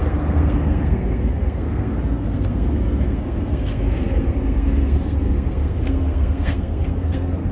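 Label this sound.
wind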